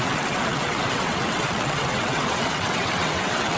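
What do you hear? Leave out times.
Steady rush of a mountain stream, an even hiss of running water.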